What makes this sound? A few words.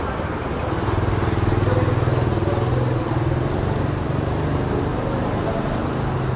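vehicle engine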